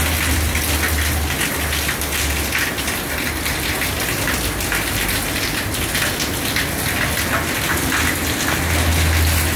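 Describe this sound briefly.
Heavy downpour: a steady rain hiss with a dense patter of drops striking nearby surfaces.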